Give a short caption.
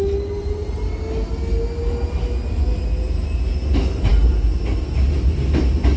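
Inside a Hankyu 6000-series electric train (set 6015F) pulling away.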